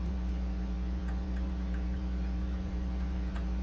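Steady electrical mains hum, with a few faint light clicks scattered through it from a screwdriver and small screws being taken out of a disk drive's circuit board.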